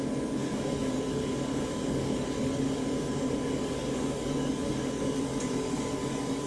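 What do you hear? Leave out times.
Goodman gas furnace running: a steady motor drone with a thin, steady high whine over it.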